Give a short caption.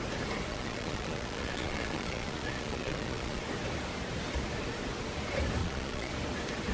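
A hand tap turned by a tap wrench, cutting threads into a drilled hole in a steel railroad spike. It is faint: a few scattered soft clicks and scrapes over a low hiss.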